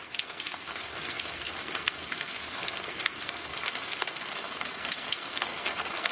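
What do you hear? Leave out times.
Steady rain falling on roofs and a lawn.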